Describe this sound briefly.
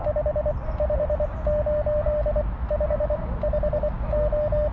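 Morse code (CW) from an Elecraft KX2 transceiver during a 40-meter contact: a steady single-pitch tone keyed rapidly on and off in dots and dashes, over a steady hiss of static.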